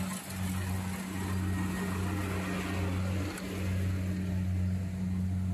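Combine harvester's diesel engine running steadily under load as the Kubota DC-70 Plus cuts and threshes rice, a low, even drone.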